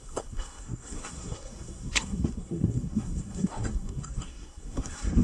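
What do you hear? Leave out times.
Animal-skin churn bag being squeezed and handled over an aluminium pot to press out butter.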